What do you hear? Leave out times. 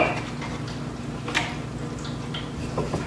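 Wooden rolling pin working chapati dough on a wooden cutting board: scattered light knocks and taps as the pin is rolled, lifted and set down, over a faint steady hum.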